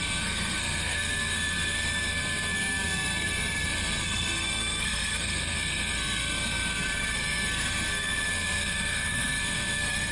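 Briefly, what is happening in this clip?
Cabin noise inside a Bo-105 helicopter in flight: its twin turbine engines and rotor running steadily, a low rumble under steady high whining tones.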